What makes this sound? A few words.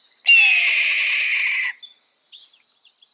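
hawk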